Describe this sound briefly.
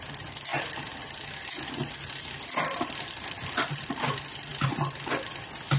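Bicycle chain running over the cassette and rear derailleur pulleys of a Shimano Ultegra 11-speed drivetrain as the pedals are turned by hand.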